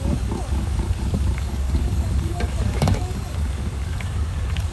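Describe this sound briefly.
Cooking sounds: scattered light clicks and scrapes of a utensil being worked in a pot, over a faint sizzle and a low steady hum.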